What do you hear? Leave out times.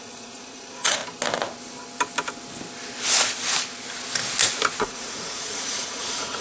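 A few sharp snips and clicks from cable splicer scissors cutting excess cable jacket and wire off an ethernet cable end.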